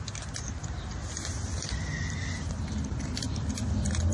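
Cat chewing dry kibble: a handful of sharp, irregular crunches and clicks, over a low steady background rumble.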